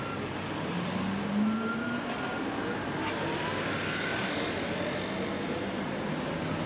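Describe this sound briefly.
Road traffic at a busy intersection: trucks and cars pulling away and passing close, their engines rising in pitch as they accelerate.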